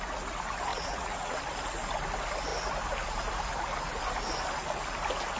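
River water lapping and trickling around a crocodile as it moves through the shallows: a steady wash of water.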